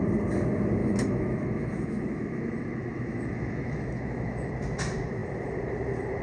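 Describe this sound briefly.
Seoul Subway Line 6 train running, heard from inside the car: a steady rumble of wheels on rail.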